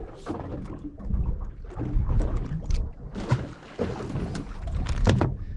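Wind rumbling on the microphone and water slapping against a small boat's hull, with irregular knocks and clatter of handling on deck. The sharpest knock comes about five seconds in.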